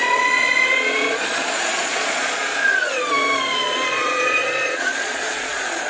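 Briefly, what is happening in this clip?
Electric router in a homemade overhead stand running and plunging a bit into a wooden board, a steady high whine whose pitch sags a few times as the bit bites into the wood.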